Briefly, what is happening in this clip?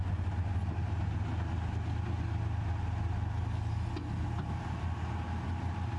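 Heavy diesel engine of earthmoving machinery running steadily with a deep, even rumble.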